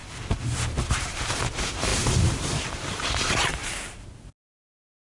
Rummaging in a pocket
Rummaging through a pocket and pulling out a folded piece of paper.
Recorded with AT2035.